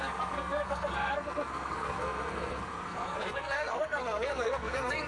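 Fishing boat's engine running with a steady low drone and a constant hum, while voices call out indistinctly over it during the marlin fight, loudest about halfway through.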